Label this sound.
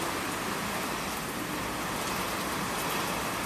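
rain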